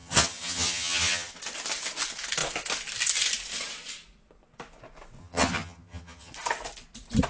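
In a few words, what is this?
plastic wrap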